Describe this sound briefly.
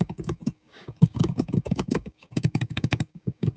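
Typing on a computer keyboard: quick runs of keystrokes in short bursts, with brief pauses between them.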